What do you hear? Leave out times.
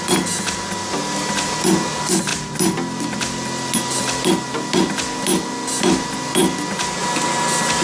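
A hand hammer striking red-hot metal on an anvil as it is forged into shape.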